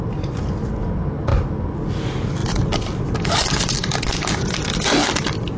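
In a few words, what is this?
card pack wrapper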